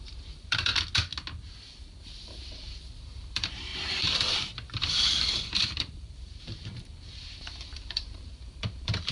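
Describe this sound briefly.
Hard plastic parts of a DX Kerberios combining robot toy being handled and snapped together: irregular sharp clicks and clacks.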